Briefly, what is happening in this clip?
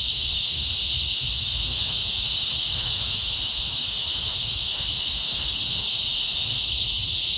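Steady high-pitched drone of an insect chorus, with a faint low rumble underneath.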